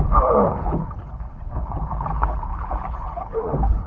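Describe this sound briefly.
A person climbing out of the water into a small boat: effortful grunts and heavy breaths, with water splashing and running off against the hull.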